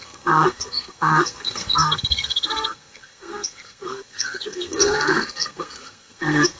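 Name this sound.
donkey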